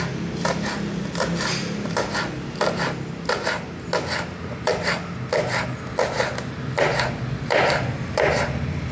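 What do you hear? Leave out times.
Kitchen knife slicing green chillies on a plastic cutting board.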